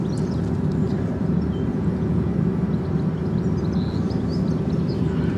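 Steady low outdoor rumble, with small birds chirping faintly and sporadically over it.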